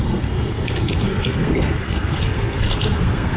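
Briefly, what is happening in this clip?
Steady wind and road rumble from a bicycle rolling along asphalt.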